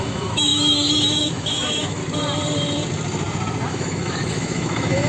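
Street traffic running, with a vehicle horn tooting three times: one toot about a second long, about half a second in, then two shorter ones. Voices murmur in the background.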